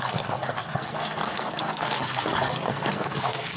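Muddy water sloshing and splashing in a metal basin as a hand swishes a plastic toy car back and forth through it, with many quick splashes.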